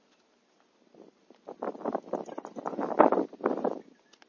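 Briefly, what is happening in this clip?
Bricks being handled and moved in a garden bed. A few faint knocks come early.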